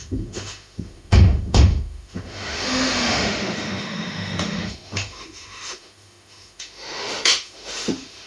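Two loud knocks, then a cordless drill running steadily for about two and a half seconds as it works into a wooden wall bracket, followed by scattered light clicks and taps.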